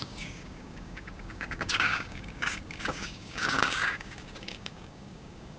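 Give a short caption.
Glossy photobook pages turned by hand: a few short paper rustles and swishes.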